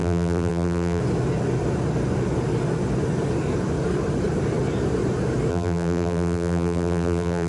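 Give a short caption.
Steady cabin noise inside a McDonnell Douglas MD-88 airliner in flight: a constant low hum from its tail-mounted Pratt & Whitney JT8D-200 series turbofans under an even rush of airflow.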